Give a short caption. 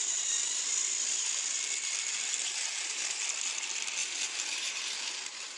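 Battery-powered Trackmaster toy engine running along plastic track pulling its trucks.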